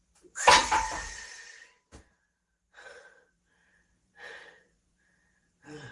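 A loaded barbell racked onto a power rack's steel hooks with a loud metal clank that rings for about a second. Then heavy breathing after a bench-press set: three breaths about a second and a half apart, the last one voiced.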